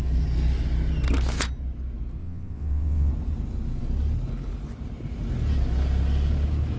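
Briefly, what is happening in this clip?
Low rumble of a car moving slowly along a street, heard from inside the car: engine and tyre noise.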